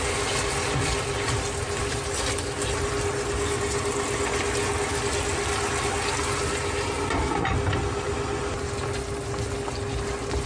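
Ground beef sizzling quietly in a nonstick skillet on a stovetop, over a steady hum. Two sharp knocks come close together about seven seconds in.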